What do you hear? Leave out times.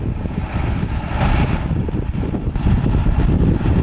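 CAT D5K2 XL crawler dozer's diesel engine running under load as it pushes a blade of dirt, a steady low rumble with the clatter of its tracks.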